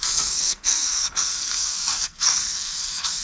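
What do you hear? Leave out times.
Aerosol spray-paint can hissing as paint is sprayed on a freight wagon.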